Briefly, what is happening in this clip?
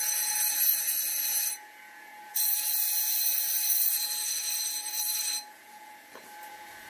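An old double-wheel bench grinder with 125 mm stones runs with a steady hum.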